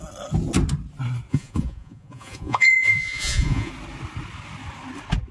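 A Suzuki car being started from inside the cabin: a few knocks, then a sharp click and a single ding that rings for about half a second, followed by the engine starting with a low rumble.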